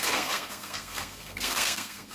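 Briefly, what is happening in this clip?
Sheets of newspaper rustling and crinkling as they are folded and smoothed by hand.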